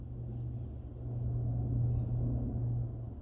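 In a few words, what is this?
engine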